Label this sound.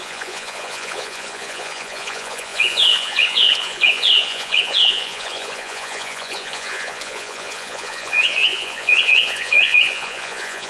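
bird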